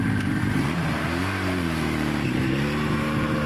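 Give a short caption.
1966 Honda CL160 parallel-twin motorcycle engine running as the bike is ridden off, revving up and dropping back several times.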